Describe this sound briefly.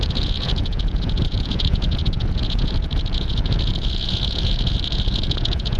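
Ride noise from a camera mounted on a moving maxi-scooter: wind rush and engine drone.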